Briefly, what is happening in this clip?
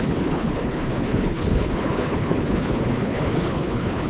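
Steady outdoor rushing noise of wind on the microphone.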